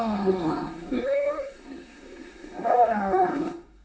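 A woman moaning through a labour contraction: three drawn-out vocal moans, the second rising in pitch and then held.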